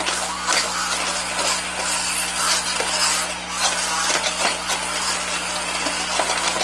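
Handheld immersion blender running in a pot of thick cooked butternut squash soup, puréeing it, with irregular clicks and knocks of the blender against the pot; it cuts out near the end.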